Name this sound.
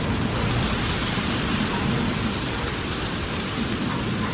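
noise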